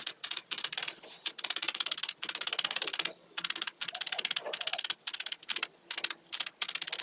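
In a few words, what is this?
felting needle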